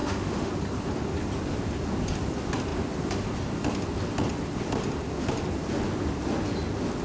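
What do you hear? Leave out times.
D51 ring rolling mill running as it rolls a red-hot steel ring.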